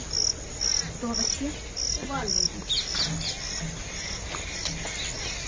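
Insect chirping in a steady rhythm, about two short high chirps a second, stopping about three and a half seconds in.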